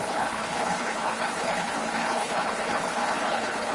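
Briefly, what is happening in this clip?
Off-road side-by-side's engine running as it drives over cinders.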